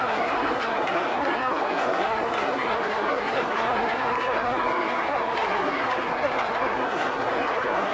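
A string of empty sugarcane wagons on a 762 mm narrow-gauge sugar railway rolling steadily past. The wheels on the rails and the loose wagon bodies make a continuous rumble and rattle, with faint clicks over the rail joints.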